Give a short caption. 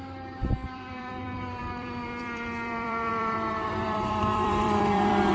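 Fire truck's Federal Q mechanical siren winding down, its pitch falling slowly and steadily, while the truck approaches and passes.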